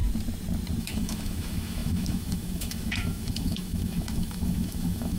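Logs burning in a small steel wood-burning stove with its door open: scattered sharp crackles and pops over a low steady rumble.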